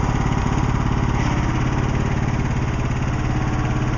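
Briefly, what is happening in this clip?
Cub Cadet riding lawn tractor's engine running steadily as the tractor is driven across the lawn.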